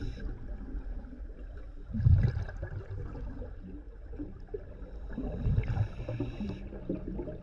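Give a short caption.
Scuba diver breathing through a regulator underwater.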